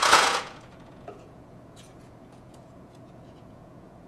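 Smooth pebbles pouring out of a plastic cup and clattering onto each other and into an aluminium baking pan, stopping abruptly under a second in. A few faint clicks follow.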